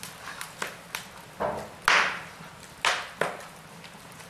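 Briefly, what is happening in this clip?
Wood logs burning in a fireplace, crackling with irregular sharp pops over a soft hiss.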